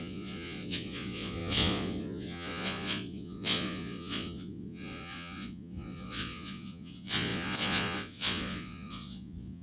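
Hard plastic clicks and taps from a Mini 4WD kit's chassis and parts being handled and fitted together: about ten sharp clicks at irregular intervals, several bunched together near the end, with light scraping between them.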